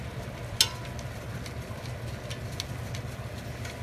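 Metal tongs clicking and scraping against a stainless steel pot as chicken wings are stirred, with one sharper clack about a second in. A kitchen exhaust fan hums steadily underneath.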